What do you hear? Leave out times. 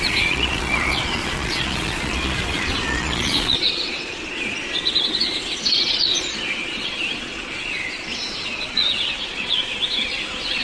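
Many small birds chirping and twittering in a dense, overlapping chorus.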